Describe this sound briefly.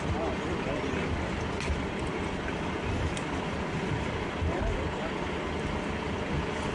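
Firefighters coupling hard suction hoses: scattered sharp metallic clanks of the hose couplings over a steady low rumble.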